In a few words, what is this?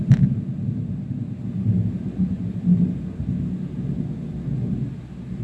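thunder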